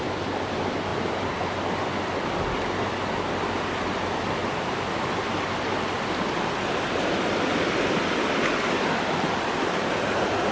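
Mountain trout creek running over a rocky riffle: a steady, even rush of water with no breaks.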